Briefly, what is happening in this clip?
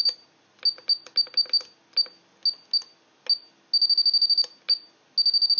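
Futaba T8J radio-control transmitter beeping as its keys are pressed to set throttle-curve points.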